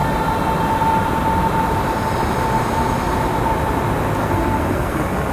S-Bahn Berlin - train passing by in distance, arriving in station
Train passing by in ca 15m distance, arriving in a station to the far right of the stereo field, departing from there.
arrive, depart, train-station, announcement, railway, train, departing, departure, S-Bahn, platform, railway-station, arrival, rail, trains, Berlin, arriving